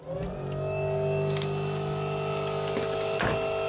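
Electric motor of an Atlas crane's hydraulic unit switched on, starting just after the start and then running with a steady whine. A single sharp knock comes about three and a half seconds in.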